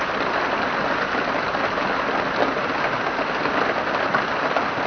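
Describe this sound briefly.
Heavy rain falling steadily, an even hiss of drops with no break.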